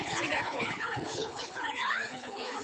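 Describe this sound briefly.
Several people talking at once: the mixed chatter of a small group's voices.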